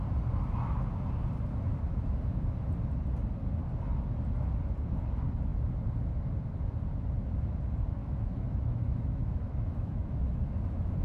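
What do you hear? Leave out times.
Sanyo Shinkansen Kodama train running, heard from inside the car by the doors: a steady low rumble of wheels and running gear.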